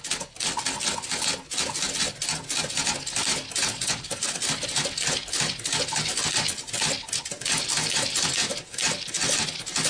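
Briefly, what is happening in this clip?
Typewriter keystrokes clacking in a rapid, uneven stream.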